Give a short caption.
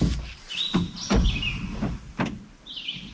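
A series of knocks, clunks and rubbing from movement and handling inside a van, with a low rumble under them.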